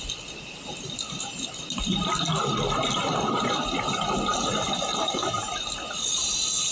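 Scuba divers' exhaled regulator bubbles heard underwater, with a burst of bubbling starting about one and a half seconds in and lasting about three seconds over a faint steady hiss. The audio is sped up to double speed.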